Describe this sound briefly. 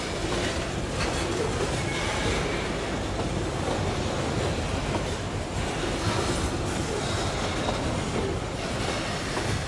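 Hopper wagons of a long Babaranjang coal train rolling past, with a steady, unbroken noise of steel wheels running over the rails.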